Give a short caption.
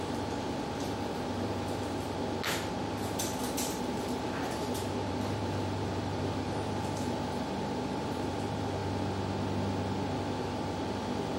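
Clicks and light clacks of a metal cap hoop being handled and clamped over a cap on a cap-hooping fixture.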